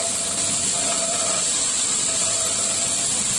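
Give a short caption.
Steady hiss of compressed air escaping from the air bearings of a granite coordinate measuring machine.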